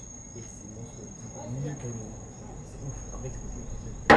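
Crickets trilling in one steady, unbroken high tone, with faint voices murmuring underneath. About four seconds in, a single sharp, loud knock rings out.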